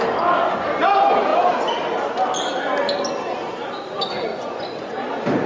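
Basketball game sounds in a gymnasium: a ball bouncing on the hardwood court, short high squeaks of sneakers on the floor, and a steady background of crowd and player voices.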